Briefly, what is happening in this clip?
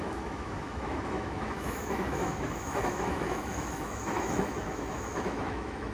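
JR East E233 series 5000 electric train running at speed, heard from inside the passenger car.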